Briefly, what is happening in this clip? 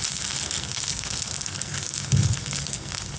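Batter sizzling and crackling in the oiled wells of a kuzhi paniyaram pan, slowly getting quieter.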